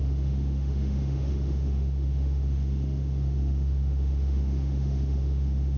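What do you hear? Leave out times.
Steady drone of a C-130's Allison T56 turboprop engines and propellers heard from inside the cabin: a constant low hum with several steady tones, while the aircraft climbs after takeoff.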